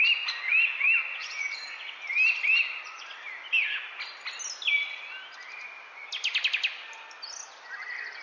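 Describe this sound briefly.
Several birds chirping and singing at once, a continuous chorus of short, overlapping calls and quick rising and falling notes.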